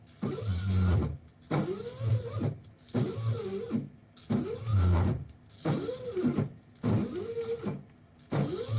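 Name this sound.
CNC mill motor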